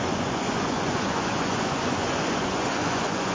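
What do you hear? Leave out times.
Steady rushing noise of river whitewater rapids.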